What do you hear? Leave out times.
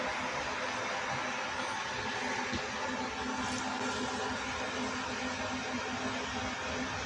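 Steady room tone.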